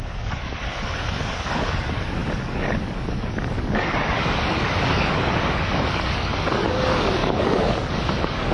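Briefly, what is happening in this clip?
Wind buffeting the camera's microphone while travelling fast down a groomed ski slope, a loud, steady rush with a few short lulls. The hiss of sliding on packed snow runs beneath it.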